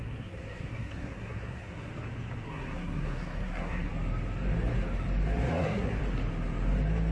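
Jaguar XJ40 XJ6's straight-six engine running as the car is manoeuvred at low speed, growing louder from about four and a half seconds in with light revving before easing off near the end.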